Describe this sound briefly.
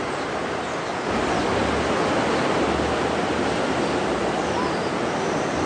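Ocean surf: a steady rush of breaking waves.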